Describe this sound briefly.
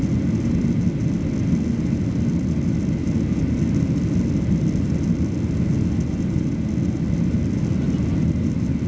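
Steady engine and airflow rumble inside the cabin of a Boeing 737-800 climbing after takeoff.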